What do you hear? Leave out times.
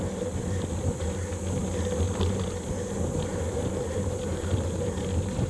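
Mountain bike rolling fast over a dirt trail: a steady low rumble of wind and tyre noise on an action-camera microphone.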